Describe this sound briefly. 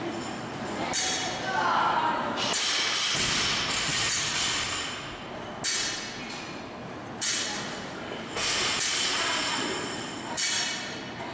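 Indistinct voices in a gym, with occasional metallic clinks.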